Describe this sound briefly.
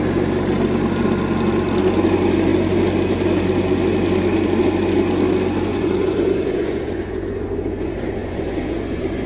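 An engine running steadily.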